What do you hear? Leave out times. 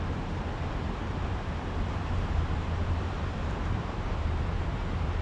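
Wind on an action camera's microphone: a steady low rumbling noise.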